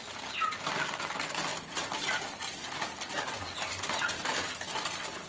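Brown paper bag crinkling and rustling as it is unwrapped and untied by hand, with short bird chirps about once a second.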